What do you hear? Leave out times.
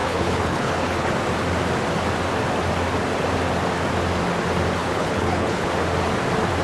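Steady rushing noise like running water, even throughout.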